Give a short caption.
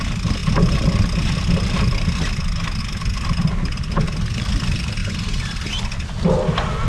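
Riding an electric mountain bike over rough ground: wind rumbling on the microphone, with sharp knocks and rattles from the bike over bumps.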